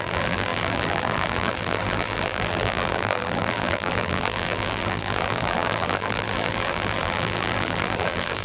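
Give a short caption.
Loaded coal train's hopper cars rolling past, the wheels clattering over the rails in a steady din.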